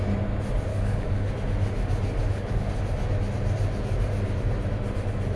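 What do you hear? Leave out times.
Coloured pencil scratching back and forth on paper as an area is shaded in, over a steady low hum.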